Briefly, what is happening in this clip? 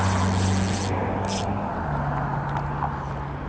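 Road traffic passing close by: the drone of car engines and tyre noise.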